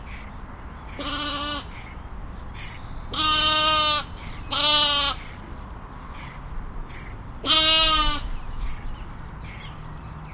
Lamb outside fence in distress, calling to its mother on the other side of the fence. Recorded on a Marantz PMD 661, 23 August 2021, with a Rode NT4.